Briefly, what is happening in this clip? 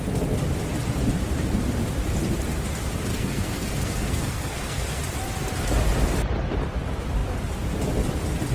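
Flash floodwater rushing and heavy rain falling.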